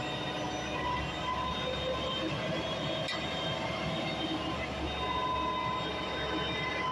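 SANY truck-mounted concrete pump running: a steady low machine rumble with thin, high squealing tones that come and go, and one sharp click about three seconds in.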